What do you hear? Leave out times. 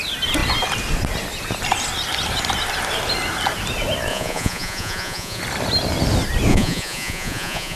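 Songbirds singing and calling.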